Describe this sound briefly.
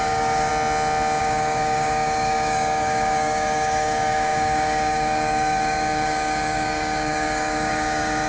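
Mitsubishi VPX indexable end mill side-milling SCM440 alloy steel at 2300 rpm, cutting with a steady ringing tone of several pitches.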